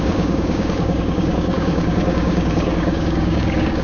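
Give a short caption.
A boat's motor running steadily at low power as the boat is eased back a short way.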